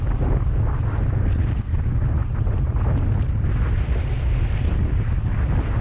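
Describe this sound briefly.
Wind buffeting the microphone of a camera mounted on a moving motorcycle: a loud, steady low rumble with road noise mixed in.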